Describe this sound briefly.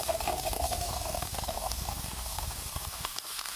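Light taps and clicks from handling a metal energy drink can, with a couple of sharp louder clicks.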